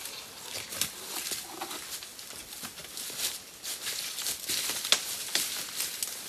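Footsteps of two people crunching and rustling through dry fallen leaves on a forest floor, a rapid irregular crackle that grows louder as they come closer.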